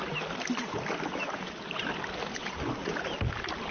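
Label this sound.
kayak paddle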